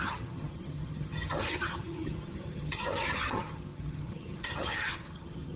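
A spoon stirring boiled spiral pasta into a spice masala in a metal pot: four scraping, rustling strokes about every one and a half seconds, with a couple of sharp clinks of the spoon against the pot.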